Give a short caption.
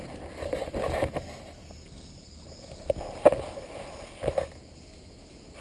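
Paragliding harness and gear being handled close to a helmet camera's microphone.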